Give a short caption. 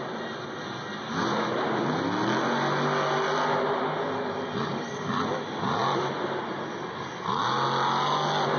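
Monster truck's supercharged V8 revving hard again and again, its pitch sweeping up and falling back. Several loud rushes of noise and bangs come through.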